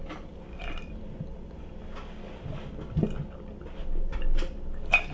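Drinking water from a glass close to the microphone: a series of gulps and swallows, the heaviest about four to four and a half seconds in, with small clicks throughout.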